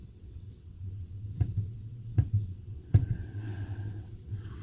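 Plastic buttons on a plug-in electricity usage meter pressed, three soft clicks well under a second apart, over a faint steady low hum.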